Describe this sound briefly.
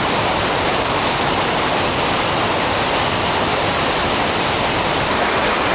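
Shallow river water rushing over a flat rock riverbed in rapids.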